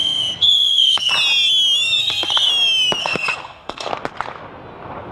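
Several whistling fireworks going off together, each a high whistle that falls slowly in pitch, overlapping for about four seconds. Sharp cracks come among them and in a quick string just after the whistles stop.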